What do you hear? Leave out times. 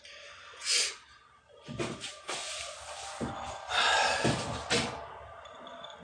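Scattered shop handling noises: a few brief rustling swishes.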